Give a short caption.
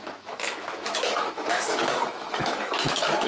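Small plastic toy accessories clicking and rattling against each other and the cardboard as hands rummage through an open box, with rustling.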